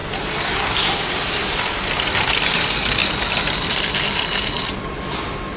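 Small electric motor of a LEGO model train whirring, with its wheels clattering on plastic track. The sound fades near the end.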